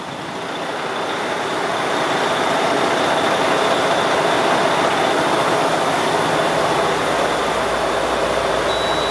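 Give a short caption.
2014 Freightliner Cascadia 113's diesel engine idling steadily.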